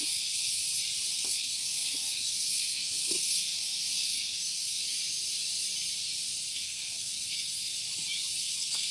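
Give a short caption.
Cicadas singing in a loud, shrill, unbroken chorus: a high buzz with a fast pulsing flutter on top.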